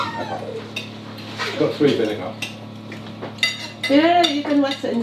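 Cutlery clinking and scraping on dinner plates during a meal, with a voice rising and falling about three and a half seconds in.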